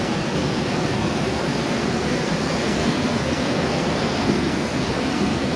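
Ocean surf heard from high above the beach: a steady wash of small breaking waves, with no single crash standing out.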